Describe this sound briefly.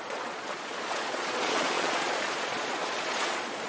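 Ocean surf breaking and washing ashore.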